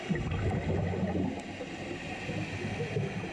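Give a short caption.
Scuba breathing recorded underwater.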